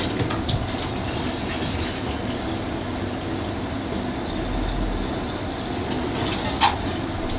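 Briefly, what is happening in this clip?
Scattered knocks and clinks of a cooking pot and utensils over a steady low hum.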